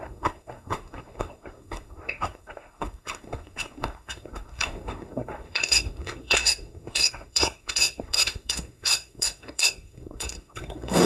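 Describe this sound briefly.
Close-up eating sounds: crunchy chewing of kimchi.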